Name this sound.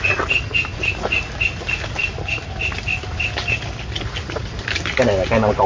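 bird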